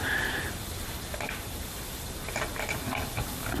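A handful of faint, sharp computer mouse clicks, mostly in the second half, over quiet room tone.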